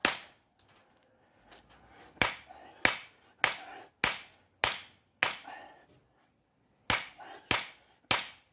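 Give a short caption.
A small ball-peen hammer striking a quartzite boulder again and again, spalling chips and shards off the rock.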